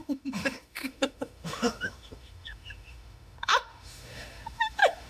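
A person laughing hard and breathlessly: a fast run of short laughing pulses for about two seconds, then quieter wheezing. Near the end come two short, sharp squeals, the second falling in pitch.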